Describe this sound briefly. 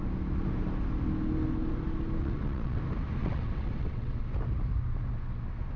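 A Ford car's engine, heard from inside the cabin while it is driven hard on a race track.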